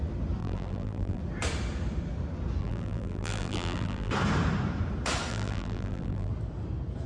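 Gym equipment knocking: four sharp knocks a second or two apart, the third drawn out a little, over a steady low rumble of the room.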